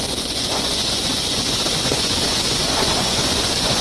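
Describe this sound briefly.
Western diamondback rattlesnakes rattling: a steady, high, dry buzz, the warning of snakes irritated at being disturbed. A few faint knocks sound now and then beneath it.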